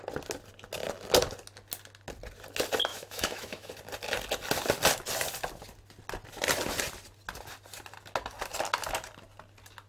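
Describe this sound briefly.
An action figure's cardboard and plastic blister packaging being pulled apart by hand.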